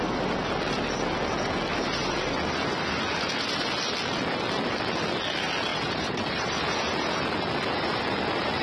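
Steady, loud wind rush over the microphone and road noise from a truck cab moving at highway speed.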